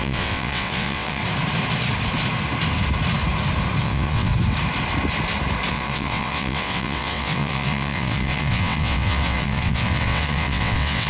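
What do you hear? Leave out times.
Tractor engine running steadily under load while a side-mounted Tiger boom mower cuts tall grass, growing louder as it comes closer.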